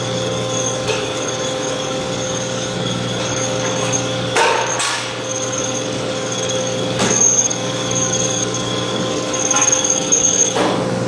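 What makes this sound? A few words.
cutting machine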